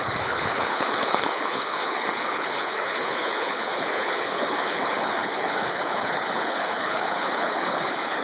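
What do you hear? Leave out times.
Fast-flowing river rushing steadily past, running high.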